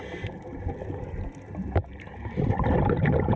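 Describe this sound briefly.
Scuba diver breathing underwater through a regulator.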